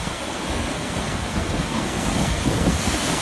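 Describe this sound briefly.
Ocean surf breaking and washing against a rocky shoreline, water streaming back off the rocks, with wind rumbling on the microphone.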